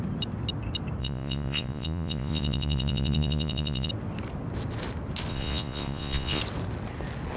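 Metal detector beeping in a steady pulse that quickens into a rapid run of beeps about two and a half seconds in and stops a second and a half later: the signal of a metal target under the search coil. Then gravel and shingle crunch underfoot, over a low rumble.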